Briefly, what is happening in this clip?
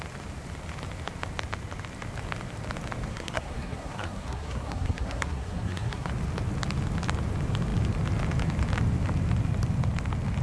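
Rain pattering on an umbrella, a dense run of sharp drop ticks, over the jet noise of a Boeing 747's four engines as it climbs away after takeoff.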